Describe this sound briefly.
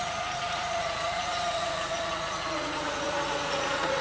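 Land Rover Defender's engine and drivetrain labouring under load in deep mud, a steady whine that slowly falls in pitch as the revs sag.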